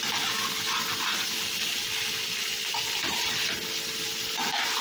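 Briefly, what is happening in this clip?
Diced boiled potatoes sizzling as they fry in butter and margarine in a skillet. A metal spoon stirs them constantly, scraping and clinking against the pan.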